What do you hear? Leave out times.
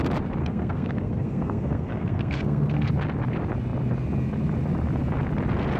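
Wind buffeting the microphone at riding speed, with many short gusts, over a steady engine hum that shifts in pitch now and then.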